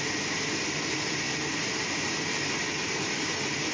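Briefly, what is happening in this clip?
Horizontal band sawmill running, its band blade cutting lengthwise through a log: a loud, steady, high-pitched noise with a faint motor hum beneath.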